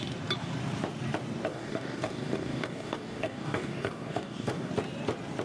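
Heavy cleaver chopping raw goat offal on a wooden chopping block. The cleaver strikes in a steady, fast rhythm of about two strong chops a second, with lighter strokes between.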